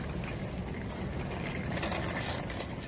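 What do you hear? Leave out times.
Pet stroller wheels rolling over a paved walkway: a steady low rumble with a few faint clicks.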